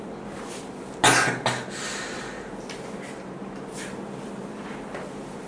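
A person coughing: one loud, sharp cough about one and a half seconds in, a smaller one right after, then only low room noise with a few faint clicks.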